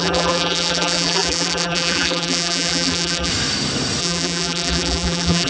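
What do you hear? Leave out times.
Freight train wagons rolling past close by, their steel wheels squealing on the rails over a steady rumble.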